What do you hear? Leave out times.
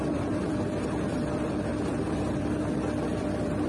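Sumitomo SH250 excavator running steadily, heard from inside the cab: an even diesel engine drone with a few held tones.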